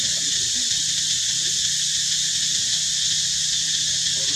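Steady, high-pitched drone of an outdoor insect chorus, with a low hum underneath.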